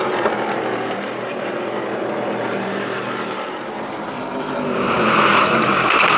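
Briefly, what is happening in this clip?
Stadium Super Truck V8 engines racing, the pitch rising and falling through gear changes.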